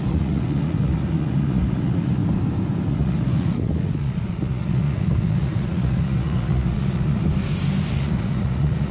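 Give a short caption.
Heavy rain beating on a car and its tyres running through standing water, heard from inside the cabin as a loud, steady rumbling wash.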